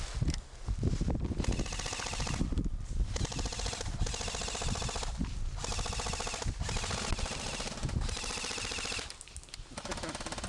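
Airsoft electric AK rifle fitted with a Guarder blowback kit firing on full-auto: a string of long bursts of rapid, even shots with brief pauses between them.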